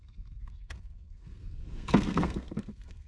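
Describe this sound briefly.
A freshly caught fish thrashing in a woven palm-leaf basket on the deck of a wooden boat, and being pinned down with a stick: three bursts of rustling and knocking.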